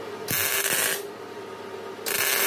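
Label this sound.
welder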